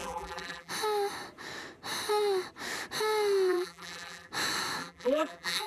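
A woman's voice giving several short, high-pitched cries with falling pitch, with gasping breaths between them; the longest cry comes about two and a half seconds in.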